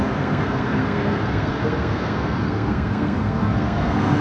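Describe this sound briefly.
MTR M-Train electric multiple unit pulling out of the platform: steady wheel-on-rail rumble with motor tones that rise in pitch as it gathers speed.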